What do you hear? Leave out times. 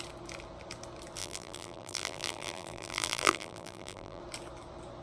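Crinkling and tearing of a foil trading-card pack wrapper being opened by hand.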